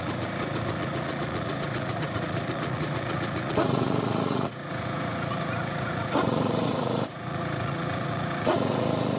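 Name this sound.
engine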